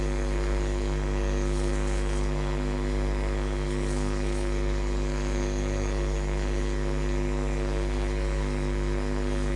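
Steady electrical mains hum with a buzz of many evenly spaced overtones, unchanging throughout.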